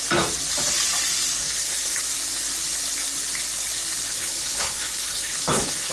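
Chicken wings frying in hot oil in a pot, a steady sizzle. Metal tongs give a sharp clack about half a second in and a few lighter knocks near the end as wings are lifted out.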